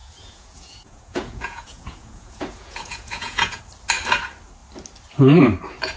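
A knife and fork scraping and clinking against a plate as a steak is cut, in scattered short clicks and scrapes. Near the end a person makes a brief vocal sound, the loudest moment.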